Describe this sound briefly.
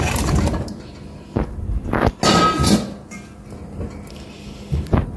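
Whole figs tipped from a metal colander into a stainless steel pot of sugar syrup.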